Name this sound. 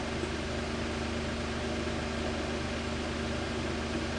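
room hum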